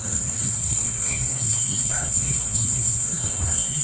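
A steady, high-pitched insect drone, with a faint uneven low rumble beneath it.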